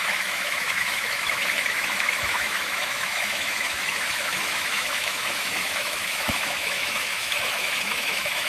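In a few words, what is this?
running water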